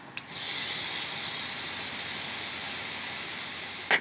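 Trident-clone rebuildable dripping atomiser being fired and drawn on: a click, then a steady high hiss of the coil vaporising e-liquid and air pulled through the airflow, lasting about three and a half seconds and slowly fading before stopping abruptly. The coil is running a bit dry for lack of enough wick.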